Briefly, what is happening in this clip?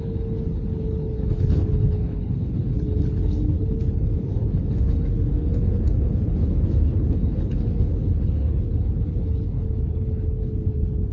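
Cabin sound of an Airbus A321neo with Pratt & Whitney PW1133G geared turbofans landing.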